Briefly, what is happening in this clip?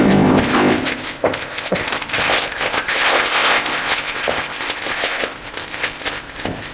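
Brown paper lunch bag and sandwich wrapping paper crinkling and rustling as the bag is opened and a sandwich unwrapped, in irregular bursts, with a few dull knocks among them.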